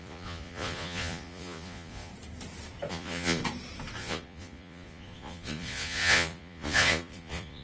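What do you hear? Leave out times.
Small bird chirping in short runs of quick high notes, several times over.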